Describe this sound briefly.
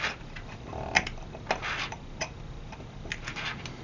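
Metal alligator clips and banana-plug test leads clicking and rattling as they are unclipped, moved and clipped back on.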